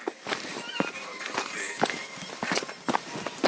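Footsteps on a dirt trail strewn with fallen leaves, about two steps a second.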